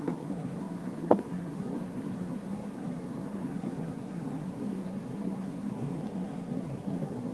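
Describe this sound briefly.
Steady background hum carrying several steady tones.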